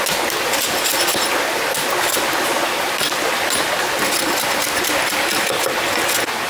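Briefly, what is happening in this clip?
Stream water running steadily.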